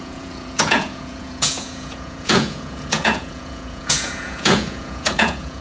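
A series of sharp knocks and clicks during a chiropractic adjustment, about ten in six seconds, some in quick pairs, over a steady low hum.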